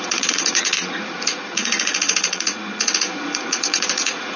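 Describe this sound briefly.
Kitchen knife chopping onion and garlic on a ceramic plate: rapid runs of sharp taps as the blade strikes the plate, broken by short pauses.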